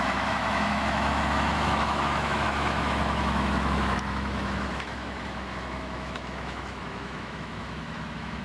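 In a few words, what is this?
truck engine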